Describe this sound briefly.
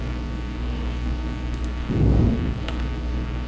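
Steady low electrical hum from the recording setup, with a few faint clicks of the computer keyboard and mouse.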